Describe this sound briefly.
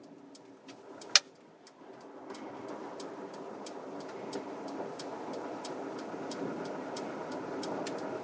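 Car cabin sound as the car pulls up and stops at the kerb.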